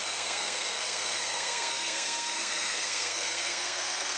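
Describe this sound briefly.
A short knock.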